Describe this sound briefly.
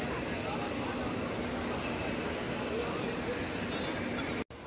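Ride-on floor-scrubbing machines running on a wet floor: a steady low motor hum over a constant wash of noise.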